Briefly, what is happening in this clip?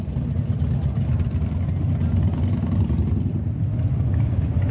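A slow procession of heavy cruiser and touring motorcycles passing at low speed, their engines running in a steady low rumble.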